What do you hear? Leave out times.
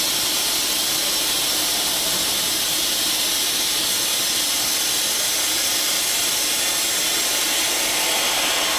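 Steady hiss of air from a London Underground battery-locomotive engineering train standing at the platform.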